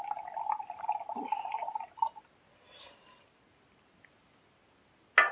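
Whisky poured from two glass bottles at once into a glass beer mug: a steady stream holding one pitch that stops about one and a half seconds in, then a few drips. A short knock near the end.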